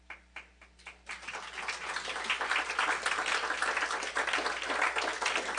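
Audience applauding: a few scattered claps at first, building about one and a half seconds in into steady applause.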